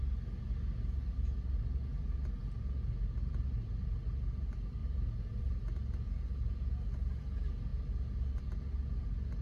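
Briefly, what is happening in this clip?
Car being driven: a steady low rumble of engine and road noise, with a faint steady whine above it.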